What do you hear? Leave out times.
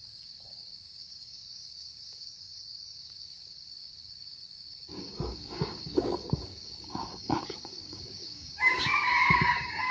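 A steady chorus of insects shrilling.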